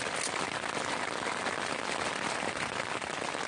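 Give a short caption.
Heavy rain falling on a tent, heard from inside: a steady hiss of rain with many small, sharp drop hits.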